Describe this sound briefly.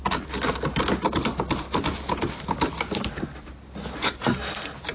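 Hand screwdriver tightening screws into the plastic back of a Concept2 PM3 rowing monitor: irregular small clicks and scrapes of the driver and the plastic case being handled, with a few sharper knocks.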